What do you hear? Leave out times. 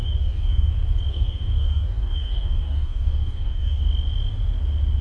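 Crickets trilling in one steady high-pitched note that swells and fades a little, over a loud, deep, continuous rumble.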